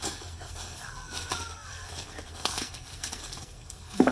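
Scissors cutting into a plastic poly mailer bag: scattered snips and plastic crinkles, with a brief squeaky glide about a second in and a louder short rustle near the end.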